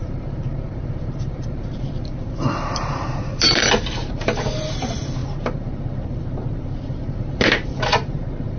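Parts and tools being handled on a workbench while a stuffing tube is bent: a brief rubbing, then a few sharp knocks or clinks just before three and a half seconds in, and two more about seven and a half seconds in, over a steady low hum.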